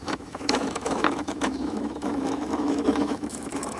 Srem, Andrzej's house front yard - stone poem
a plastic bucket full of stones. rough ones, smooths ones, dusty, clean. rummaging. writing stone sentences. tapping asymmetric rhymes. causing type three word twists. lying down a rocky lines.